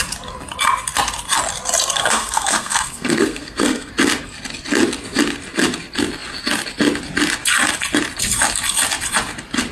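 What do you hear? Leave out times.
Thin sheet ice being bitten and chewed.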